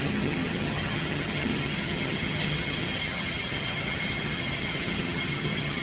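Singapore MRT train rumbling past, with a steady high whine setting in about two and a half seconds in.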